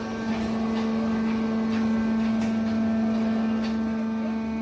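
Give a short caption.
Hydraulic cardboard baler running: a steady, loud motor hum from its hydraulic pump unit and conveyor drive.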